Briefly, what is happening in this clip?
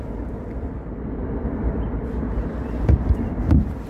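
Sharp clicks and knocks from a hand working the pull tab on the carpeted side-panel cover of a Porsche Cayenne's cargo area.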